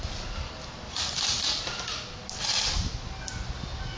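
Airsoft rifles firing two short bursts of rapid clicking shots, about a second in and a louder one about two and a half seconds in.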